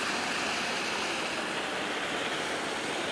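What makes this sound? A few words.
stream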